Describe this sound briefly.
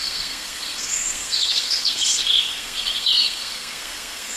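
Small songbirds chirping and singing: many short, high chirps and trills, faint and overlapping.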